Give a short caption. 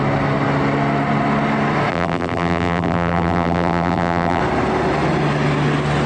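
A motor vehicle's engine running steadily with road noise.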